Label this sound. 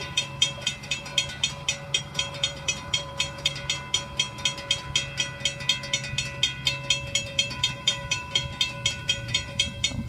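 crossing bell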